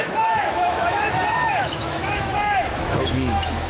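On-court basketball sounds: sneakers squeaking repeatedly on the hardwood floor in short, high chirps, with a ball bouncing, over steady arena background noise.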